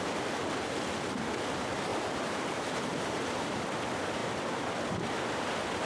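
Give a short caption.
Rough, wind-driven surf and chop washing and breaking, with wind gusting on the microphone and a few sharp knocks.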